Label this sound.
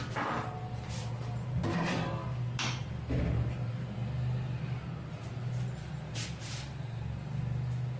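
kitchen utensils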